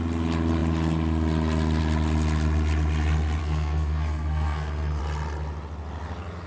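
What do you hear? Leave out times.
Small single-engine propeller airplane taking off and passing by.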